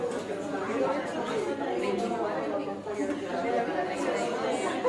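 Many voices talking at once: a classroom of students chattering in small-group discussion, with no single voice standing out.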